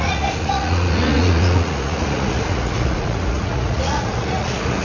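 Street traffic noise from cars on the road right beside the eatery: a steady low rumble with faint voices in the background.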